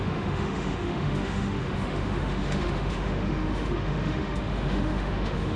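Steady, loud background rumble with a low hum running under it, and a few faint clicks.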